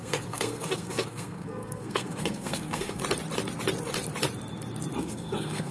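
Wire whisk beating runny semolina cake batter in a metal bowl: rapid, irregular clicks of the tines against the bowl's side.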